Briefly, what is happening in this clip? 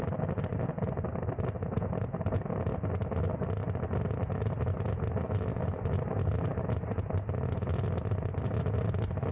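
Fireworks display.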